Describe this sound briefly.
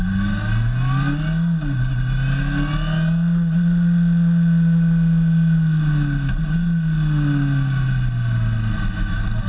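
Honda CBF 600's inline-four engine running under way, heard from a camera mounted on the motorcycle.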